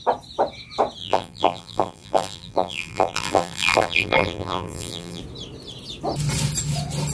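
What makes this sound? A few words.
chicken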